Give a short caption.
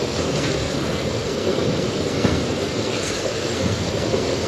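Empty steel gondola ore wagons rolling past close by: a steady rumble of wheels on rail with clicking over the rail joints and occasional faint wheel squeal.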